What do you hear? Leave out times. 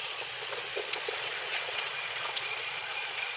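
Steady, high-pitched insect chorus buzzing without a break.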